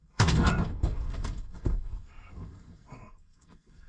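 Handling and movement noises on a boat: a sudden loud rustle about half a second in, then a scatter of knocks and rustles that die down, as a person picks up a freshly caught carp.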